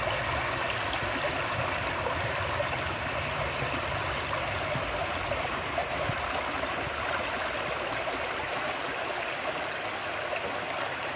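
A creek running: a steady rush of flowing water that cuts off suddenly about a second before the end.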